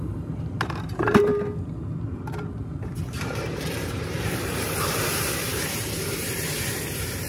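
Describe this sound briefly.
Hot aluminum casting being quenched in a bucket of water, sizzling steadily as the water boils off it into steam.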